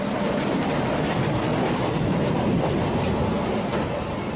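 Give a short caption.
Köf II diesel shunting locomotive running as it passes at low speed: its engine grows louder as it approaches, peaks as it goes by and fades as it moves away.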